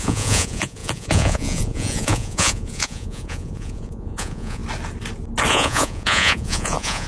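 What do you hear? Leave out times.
Close-up food-handling sounds: repeated scrapes, crackles and clicks of utensils against dishes. A flat server cuts through crisp pastry on a metal tray, and a spoon scrapes into watermelon flesh, over a steady low hum.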